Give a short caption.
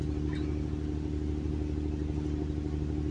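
A steady engine hum.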